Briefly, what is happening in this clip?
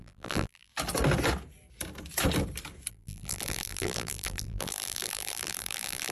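Wrapped string cheese sticks and yogurt tubes being dropped and packed into clear plastic fridge bins: irregular knocks and thunks against the plastic, with the wrappers crinkling in between.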